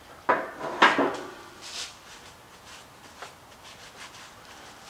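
Two loud knocks with a short ringing clatter about half a second in, as the acetone can is set down on the metal workbench. After that comes faint rubbing as an acetone-soaked rag is wiped over the bare cast-iron small-block Chevy engine block.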